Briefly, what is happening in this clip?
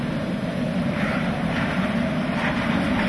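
Hurricane-force wind and rain buffeting a vehicle, heard from inside: a steady low rumble with short gusts of rain hissing against the glass.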